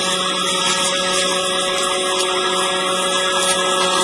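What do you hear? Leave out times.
Steady hum made of several held tones, unchanging in level.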